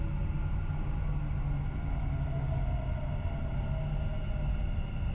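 Dubai Metro train running along the track, heard from inside the front car: a steady rumble of wheels and running gear with steady motor tones over it.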